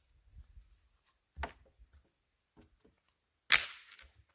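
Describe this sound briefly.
Wooden fence rails knocking against each other and the posts as they are pulled loose and dropped by hand: a few sharp, separate wooden knocks.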